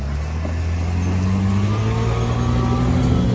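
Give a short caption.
Engines of lifted UAZ off-road vehicles on big mud tyres revving up and down repeatedly as they crawl through mud and water.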